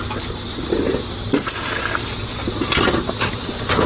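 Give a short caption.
Scattered sharp clanks and knocks of scrap being handled or stepped on, about six in all.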